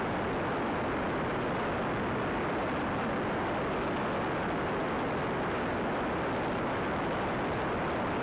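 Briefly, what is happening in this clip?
Steady, loud rushing noise of air streaming over the onboard camera on a gliding RC sailplane in flight, even throughout, with no motor tone heard.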